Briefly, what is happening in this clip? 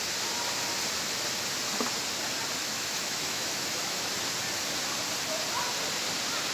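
Steady rushing of a waterfall, falling water heard as an even, unbroken wash of noise.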